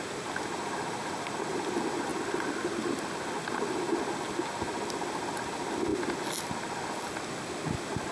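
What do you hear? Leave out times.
Muffled underwater noise picked up by a submerged camera.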